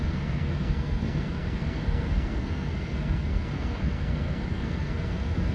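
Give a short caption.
Cabin noise of a Boeing 787-8 taxiing, heard from a window seat: its Rolls-Royce Trent 1000 engines at low taxi power, with a steady low rumble and a faint steady hum. A few light bumps come from the wheels on the taxiway.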